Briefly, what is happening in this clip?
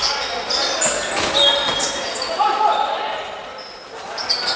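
Live sound of a basketball game in a large gym hall: players' shouts and calls echoing, with the ball bouncing on the wooden floor.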